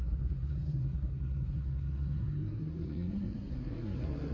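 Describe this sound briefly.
Lamborghini Countach 25th Anniversary's downdraft-carburetted 5.2-litre V12 accelerating, heard from inside the cabin.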